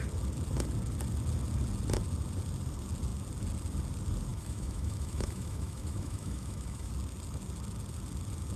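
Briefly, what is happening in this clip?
A car's engine and road noise heard from inside the cabin while driving.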